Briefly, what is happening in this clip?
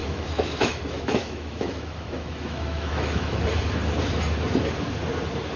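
Passenger train coach wheels running slowly over points and rail joints.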